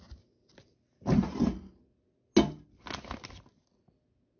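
Frozen breaded chicken tenders being handled: the plastic bag rustling and the hard frozen pieces knocking into the air fryer basket, in a few separate bursts, one with a sharp knock a little past halfway.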